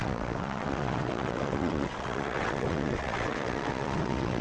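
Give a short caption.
Wind from a tandem paraglider's flight buffeting the pole-mounted camera's microphone: a loud, rumbling rush of air that swells and dips.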